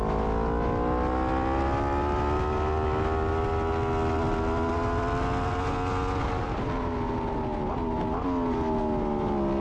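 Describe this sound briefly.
Yamaha R1's inline-four engine heard onboard at racing speed, its pitch climbing through the gears with quick drops at each change, falling as it brakes for a corner and climbing again on the exit.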